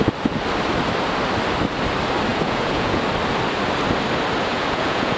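Wind rushing and buffeting over the microphone, a steady unbroken noise with an uneven low rumble.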